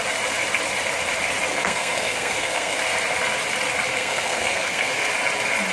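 Marinated mutton and onions sizzling steadily in an open aluminium pressure cooker, with one sharp click about one and a half seconds in.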